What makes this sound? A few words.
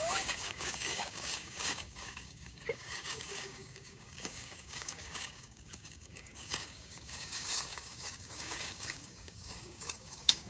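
tent fabric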